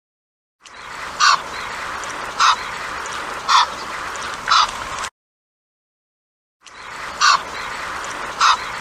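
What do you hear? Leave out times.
Egyptian goose calling.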